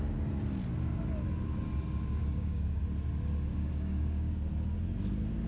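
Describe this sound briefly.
Side-by-side UTV engine running under way, holding a steady note that rises and falls in pitch now and then as the throttle is worked.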